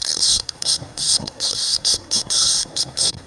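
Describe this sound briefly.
Fly reel's click-and-pawl ratchet buzzing high while a hooked salmon is played on a bent rod.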